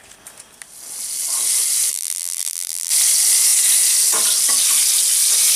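Stuffed pointed gourds (potol) sizzling loud and steady in shallow oil in a karahi. The sizzle comes in about half a second in. A metal spatula knocks against the pan twice, about four seconds in.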